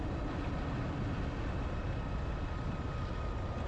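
Steady engine and road noise of a moving motor vehicle, heaviest in the low end, with a faint steady whine throughout.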